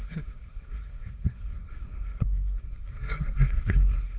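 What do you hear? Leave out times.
Telemark skis sliding and scraping over snow in swelling, fading swishes, with wind rumbling on the action-camera microphone and a few sharp knocks.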